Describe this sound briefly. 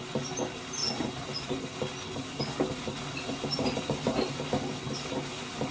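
Hand-cranked Wimshurst machine, over 100 years old, rattling and clicking steadily as its disc is turned.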